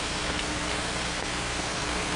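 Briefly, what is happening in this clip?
Steady hiss of an old film soundtrack with a faint hum and scattered small clicks and pops, on a stretch with no narration.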